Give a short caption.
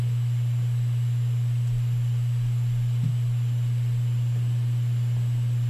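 Steady low electrical hum on the recording, one unbroken low tone with nothing else heard over it.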